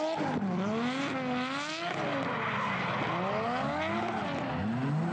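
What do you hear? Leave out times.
Drift cars sliding through corners: engines revving hard, the revs rising and falling with the throttle, over tyres squealing and hissing.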